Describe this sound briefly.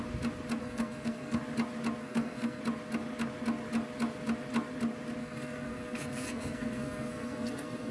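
Boring machine turning a cutter inside a motorcycle crankcase's cylinder opening, cutting the aluminium to a larger bore.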